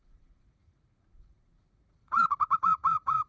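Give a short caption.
Zebra dove (perkutut) calling.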